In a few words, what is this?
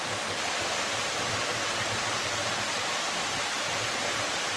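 waterfall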